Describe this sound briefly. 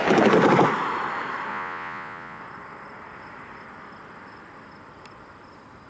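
A road vehicle passing close by.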